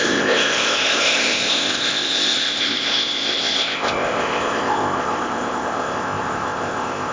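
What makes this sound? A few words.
wood lathe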